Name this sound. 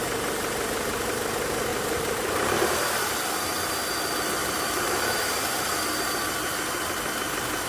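diesel engine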